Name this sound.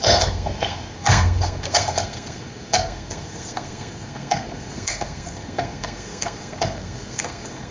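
knife sharpener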